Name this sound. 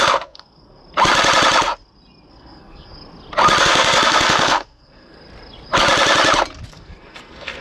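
gel blaster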